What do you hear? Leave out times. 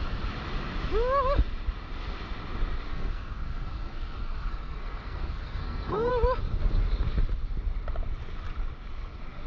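Wind buffeting the microphone over the rush of breaking whitewater as a stand-up paddleboard rides a wave in toward the shore.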